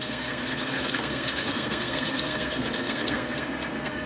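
Small metal lathe running steadily with its three-jaw chuck spinning, the tool taking a light facing cut across the end of a solid brass bar. A steady motor whine with many faint ticks.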